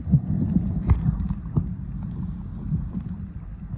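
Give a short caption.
Muffled underwater noise: a steady low rumble of water moving around the submerged recorder, with occasional sharp clicks and knocks.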